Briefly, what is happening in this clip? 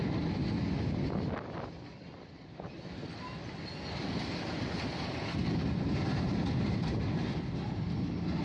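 Freight train of tank wagons rolling past, a loud steady rumble of wheels with clickety-clack over the rail joints.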